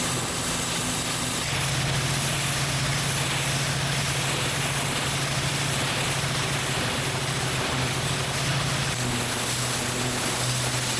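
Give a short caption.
Pressure washer engine running steadily under load, with the hiss of the high-pressure water jet on the driveway paving. The tone and hiss shift abruptly a few times.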